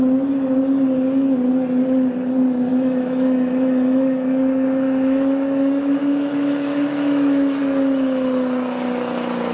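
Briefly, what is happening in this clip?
GMC pickup's diesel engine pulling a sled at full throttle under heavy load.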